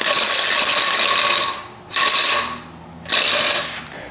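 Worn Kawasaki KDX200 front fork tube tilted back and forth, its internals clattering inside in three bursts, the first about two seconds long and the next two short. The fork has no oil in it and its seals are shot.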